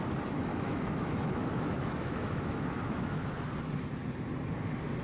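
Steady loud rumble of a car driving, heard from inside the cabin: engine, tyre and wind noise, strongest in the low end.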